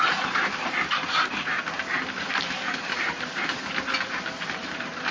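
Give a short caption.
Two Shetland sheepdogs' paws patter irregularly on a running treadmill belt over the steady hum of the treadmill, with a dog panting.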